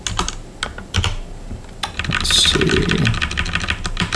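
Typing on a computer keyboard: irregular key clicks, sparse at first and coming quicker in the second half as a line of code is typed.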